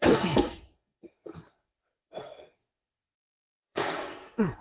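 A man's effortful grunts and hard exhales while curling a heavy weight on a preacher curl machine. There is a loud grunt at the start, a few short breaths, then a long forceful exhale and a short grunt near the end.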